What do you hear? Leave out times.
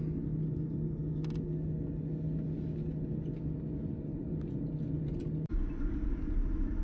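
Boeing 787 Dreamliner cabin noise while taxiing after landing: a steady engine hum with a couple of held tones.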